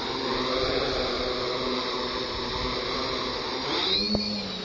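Quadcopter's electric motors and propellers buzzing as it hovers low, the pitch wavering with small throttle changes. About four seconds in the motors briefly rev up and then wind down, with a single click, and the buzz drops away at the end.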